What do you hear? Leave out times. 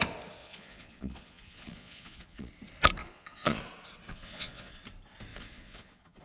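Hand tool working a radiator hose clamp loose at an engine's thermostat housing.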